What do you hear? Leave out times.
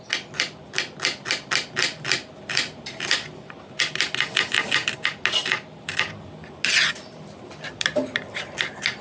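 Kitchen knife chopping onion and green capsicum on a wooden chopping board.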